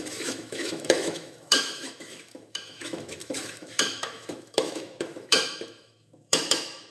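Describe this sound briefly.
Metal spoon stirring and scraping a thick tomato-onion gravy in a metal cooking pot, with repeated clinks and knocks of the spoon against the pot.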